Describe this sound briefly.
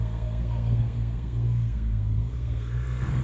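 A motor vehicle engine running close by.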